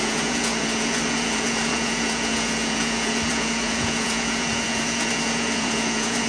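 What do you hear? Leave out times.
Countertop blender running steadily, blending a frozen-fruit smoothie: a constant motor hum with an even whir that does not change pitch.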